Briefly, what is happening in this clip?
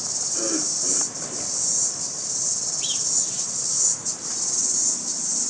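Steady, high-pitched chorus of insects, shimmering slightly.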